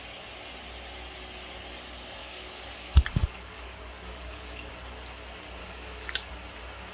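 Cat eating dry kibble, with faint crunching clicks over a steady low hum. About two and a half seconds in comes a loud low thump, followed quickly by two smaller knocks.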